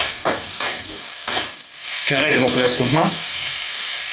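Onions, green chillies and tomatoes sizzling in oil in a metal kadai, with a utensil scraping and knocking against the pan several times in the first second and a half of stirring. A brief bit of voice about halfway, then a steady sizzle.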